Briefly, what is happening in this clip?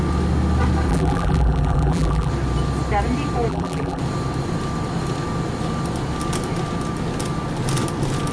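Articulated diesel transit bus (Neoplan AN459) heard from inside while under way.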